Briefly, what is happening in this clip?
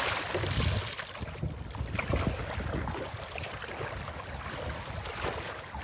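Strong wind buffeting the microphone over choppy lake water slapping and splashing against a kayak's bow.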